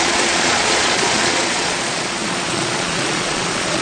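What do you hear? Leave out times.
Water running steadily in indoor fish-hatchery tanks.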